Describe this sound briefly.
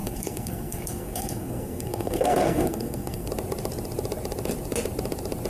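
Hollow plastic knocks and clicks as peanut butter is scooped from a plastic Jif jar into a plastic bowl, the utensil and jar tapping against the bowl's rim.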